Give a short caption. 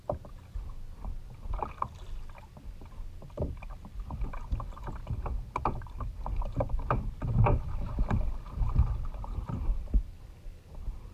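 Sea water slapping and splashing against a pedal fishing kayak's hull, with irregular knocks and bumps against the hull.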